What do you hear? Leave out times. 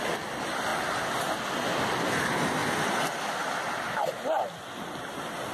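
Small waves washing onto a sand-and-shingle beach in a steady surf wash.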